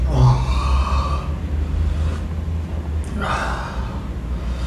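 A man breathing out hard twice, sigh-like, his mouth and throat burning from extremely spicy instant noodles.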